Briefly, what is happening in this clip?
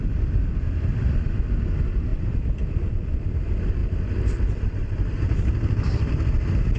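Honda CB500X parallel-twin motorcycle riding along at road speed, its engine running under a heavy, continuous low rumble of wind on the action-camera microphone.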